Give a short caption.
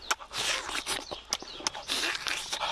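A person biting into and chewing roasted chicken: a steady run of wet mouth clicks, lip-smacking and short tearing sounds of meat.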